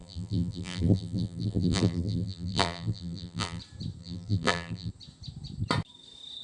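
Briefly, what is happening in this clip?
Gusting wind rumbling on the microphone.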